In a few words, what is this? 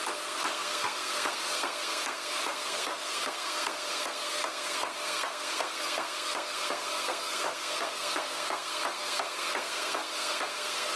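mallet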